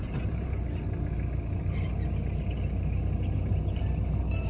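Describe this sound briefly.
An off-road 4x4's engine running steadily at a low, even rumble, close to idle.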